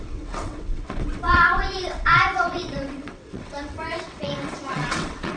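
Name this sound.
child voice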